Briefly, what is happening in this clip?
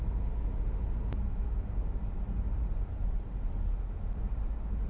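Steady low rumble of a car driving at road speed, engine and tyre noise heard from inside the cabin.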